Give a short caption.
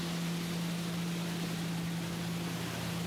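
Pickup truck driving through deep floodwater.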